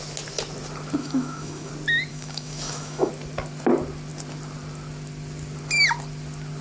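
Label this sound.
puppy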